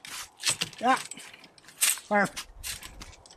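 Pruning cut into an apple tree's top, cutting back to a side shoot: a run of small clicks and rattles from the twigs and tool, with one sharp snap about one and a half seconds in.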